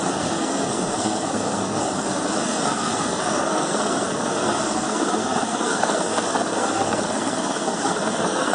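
Navy Sea King helicopter hovering low: a steady, rapid beating of the main rotor over the whine and rush of its turbine engines.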